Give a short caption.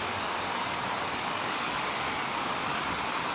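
City road traffic on a wet road: a steady hiss of tyres on wet asphalt.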